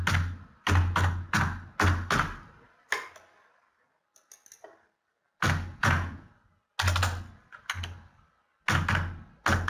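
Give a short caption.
Typing on a computer keyboard.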